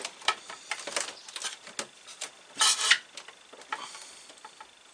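Handling noise of a plastic computer monitor and its cables: scattered light clicks, knocks and rubbing, with a louder scrape about three seconds in, quieter near the end.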